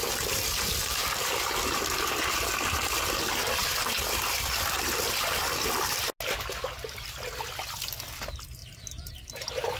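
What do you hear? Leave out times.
Water pouring into a metal bowl and splashing as hands rinse lettuce and greens.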